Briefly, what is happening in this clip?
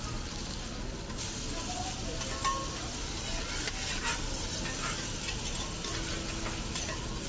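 Beef steak and lamb chop sizzling steadily on a hot steel teppanyaki griddle. Metal utensils now and then click against the plate and the meat.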